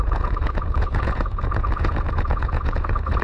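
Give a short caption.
Small outrigger fishing boat's engine running steadily under way, with wind buffeting and rough sea noise.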